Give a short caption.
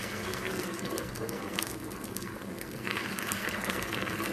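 Carrot and onion paniyaram batter sizzling as it is ladled into hot oil in the cups of a kuzhi paniyaram pan.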